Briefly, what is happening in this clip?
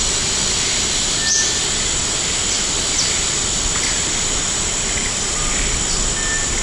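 Tropical outdoor ambience: a steady high insect drone.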